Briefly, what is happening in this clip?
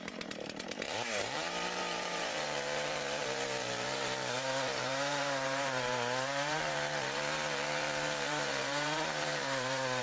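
Chainsaw revving up and down over and over.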